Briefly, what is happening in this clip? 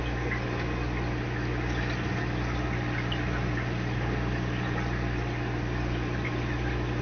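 Aquarium water bubbling steadily from an air bubbler, over a constant low hum of the tank's running equipment.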